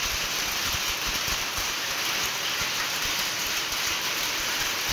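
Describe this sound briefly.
Heavy rain pouring steadily, splashing on a wet paved floor and into the soil of plant pots.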